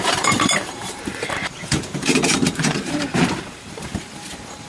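Breath blown hard through a blowpipe into a wood cooking fire, an airy hiss with a faint whistle, stopping just after the start. Then scattered light clicks and knocks.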